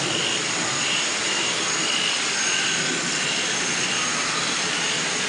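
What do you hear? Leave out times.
Artificial waterfall running, a steady, even rush of falling water.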